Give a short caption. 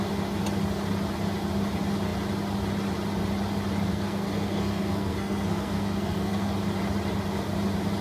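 Bosch Maxx WFO3274EX front-loading washing machine running with water in the drum, its motor tumbling the wet laundry with a steady low hum.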